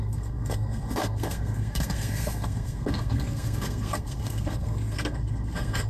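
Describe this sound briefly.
Scattered clicks and knocks of plastic parts and screwdrivers as a DAF truck instrument cluster is taken apart, over a steady low hum.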